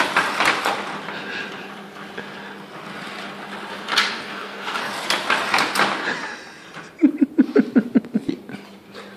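Small electric slot car running on a plastic slot-car track, a whirring rattle that swells and fades as the car goes round. About seven seconds in comes a quick run of knocks.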